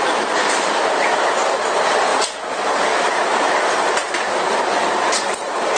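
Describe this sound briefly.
Riding noise inside a Metra commuter rail car in motion: a steady rush and rumble of the wheels on the rails.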